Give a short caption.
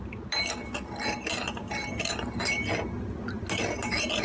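Small stainless-steel ladle clinking and scraping against a ceramic bowl while stirring a thin marinade: a string of quick clinks, with a few louder, ringing knocks scattered through.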